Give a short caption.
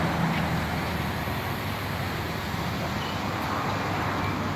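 Road traffic: the rumble of vehicles passing, swelling and fading several times.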